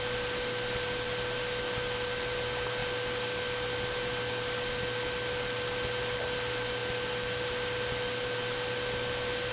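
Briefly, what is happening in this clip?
A steady, unwavering tone at one pitch, with a fainter higher overtone and a low hum beneath it over a constant hiss.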